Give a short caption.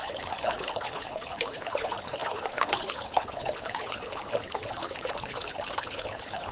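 Brook babbling steadily: water trickling and gurgling, with a constant stream of quick little bubbling notes.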